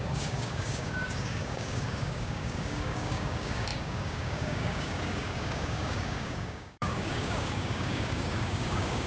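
Busy market-street ambience: motorbike and traffic noise mixed with the babble of voices nearby. The sound drops out for a split second about six and a half seconds in, then carries on.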